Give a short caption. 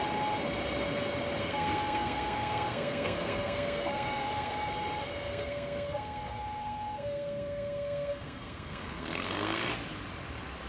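Railway level-crossing warning alarm sounding a two-tone high-low chime.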